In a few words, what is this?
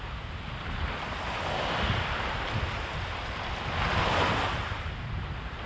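ocean waves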